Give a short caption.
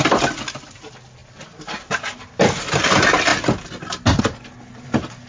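A hammer smashing an old cast-concrete outdoor fireplace: repeated blows that crack the concrete, with chunks breaking off and clattering down.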